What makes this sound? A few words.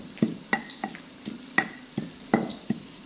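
mortar and pestle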